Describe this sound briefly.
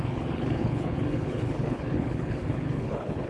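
Steady low rumble of a vehicle in motion, with wind buffeting the microphone.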